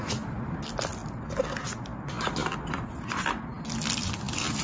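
A cardboard phone box and the phone's clear plastic film wrap being handled: irregular crackles, clicks and rustles.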